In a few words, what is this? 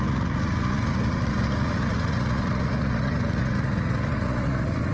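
hand tractor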